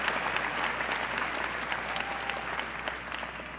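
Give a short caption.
Large theatre audience applauding.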